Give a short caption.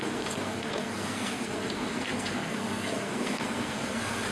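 Steady low mechanical hum with a few brief faint clicks over it.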